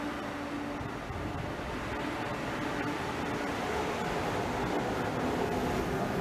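Amtrak Acela Express trainset passing close alongside the platform: a loud, steady rush of wheels on rail and moving air, with a faint hum under it. It grows a little louder in the second half.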